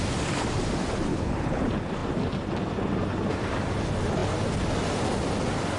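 Rough sea in a storm: waves surging and crashing around a boat's hull, with strong wind and a low steady hum underneath that grows a little near the end.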